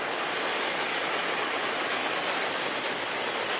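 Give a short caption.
Double-stack intermodal freight train's well cars rolling steadily past close by: a continuous loud rumble and clatter of steel wheels on the rails.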